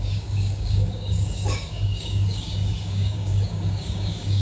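A low hum that swells and fades about twice a second, with faint bird chirps above it.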